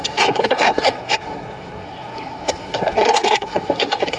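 Clicks and rattles of square steel tubing and a tape measure being handled and set into a chop saw's vise, in two short bursts: one in about the first second and another around three seconds in.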